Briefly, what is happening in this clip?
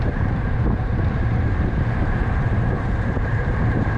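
Steady wind rush on the microphone of a camera riding along on a racing bicycle at race speed, over continuous tyre and drivetrain noise, with a thin steady whine running through it.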